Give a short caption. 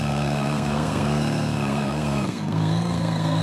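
CY80 mini garden tiller's small engine running steadily under load as its rotary tines churn through weedy soil.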